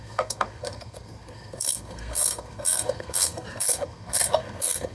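Hand ratchet wrench clicking in short strokes, about two a second, as a bolt is turned into a wheel hub. The first second and a half is nearly quiet, with a couple of faint clicks.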